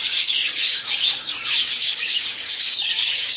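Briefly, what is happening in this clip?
Several budgerigars chattering and warbling nonstop, many high chirps and squawks overlapping.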